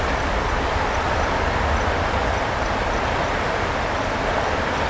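Steady outdoor ambience: an even hiss with a low rumble beneath it and a thin, high, steady tone on top.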